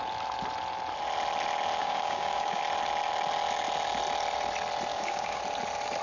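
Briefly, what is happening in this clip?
Small high-rpm DC motor, built to look like a mini diesel engine, running a centrifugal water pump: a steady whine with water rushing and splashing from the pumped jet.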